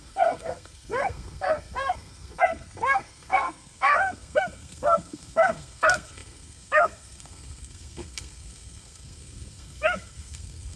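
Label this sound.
dog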